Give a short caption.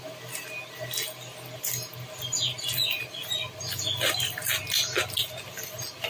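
Close-miked eating by hand: irregular wet mouth clicks and smacks of chewing rice and chicken curry, with fingers squishing rice on the plate. A low steady hum runs underneath.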